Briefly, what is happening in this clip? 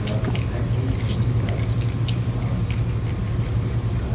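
Cat licking and chewing at a slice of watermelon, faint scattered ticks, over a steady low hum.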